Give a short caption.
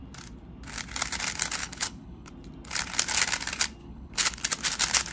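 Speed cube being turned fast by hand: plastic layers clacking and clicking in quick flurries of turns.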